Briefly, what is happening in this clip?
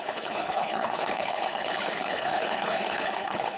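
Two Top Fuel dragsters' supercharged nitromethane V8 engines idling after their burnouts, a steady, fast, rattling crackle.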